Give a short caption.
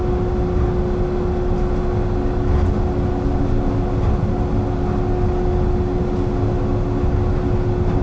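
Automated airport people-mover tram running along its guideway, heard from inside the front car: a steady low rumble of the running gear under a constant electric hum.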